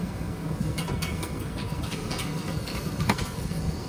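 Steady low drone of a hawker stall's kitchen equipment, with scattered clinks and scrapes of a spoon against a pot as braised food is scooped out. The sharpest clink comes a little past two and a half seconds in.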